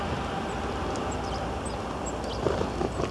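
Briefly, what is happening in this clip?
Small birds at a garden bird feeder giving scattered short, high chirps.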